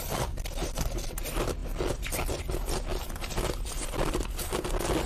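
Finely crushed ice being chewed close to a clip-on microphone: a dense, continuous run of rapid crunches.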